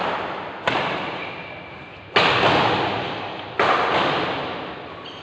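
Badminton rackets striking a shuttlecock four times in a rally, each sharp hit echoing and dying away in a large hall, the last two hardest.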